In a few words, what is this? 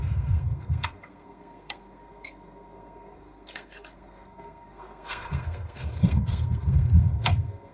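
spatula scraping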